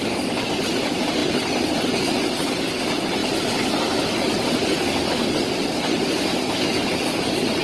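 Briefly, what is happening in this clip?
Loaded freight train of flatcars carrying steel coils rolling past close by, its wheels running steadily over the rails.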